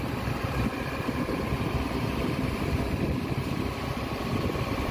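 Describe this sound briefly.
Fuso boom truck's diesel engine running steadily, powering the truck-mounted crane's hydraulics.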